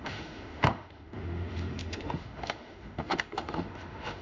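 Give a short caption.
Workbench assembly of 12 V electrics: clicks, knocks and rattles of small parts and wires being handled and fitted into a plywood box.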